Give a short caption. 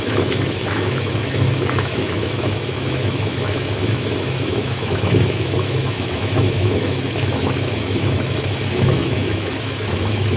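Water running from the tap into a bathtub as it fills: a steady, deep rush of water with a few brief splashes now and then.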